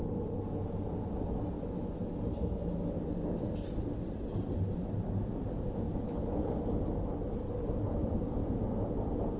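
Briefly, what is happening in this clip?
Chinese-built MTR Tuen Ma Line C-train heard from inside the car, running with a steady rumble of wheels on track.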